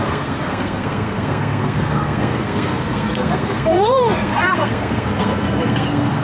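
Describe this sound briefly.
Busy street crowd: a babble of passersby's voices over a steady rumble of traffic.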